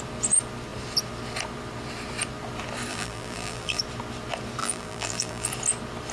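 Rotary function switch of a ZT102 multimeter turned slowly by hand, giving scattered faint high squeaks and small clicks. The knob is tight and squeaking after 50,000 test cycles on the switch.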